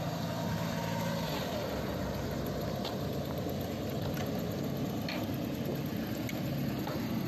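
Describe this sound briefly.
A motor vehicle's engine running steadily, with a few sharp clicks scattered through.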